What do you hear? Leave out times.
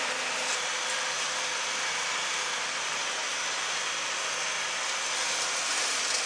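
HJM 6 MPP hydraulic paving-block press working through a cycle as the mould lifts off the pressed blocks.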